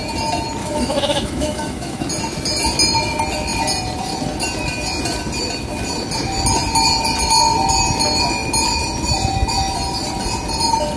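Many sheep bells ringing together from a large flock of sheep, a continuous jangle of overlapping tones.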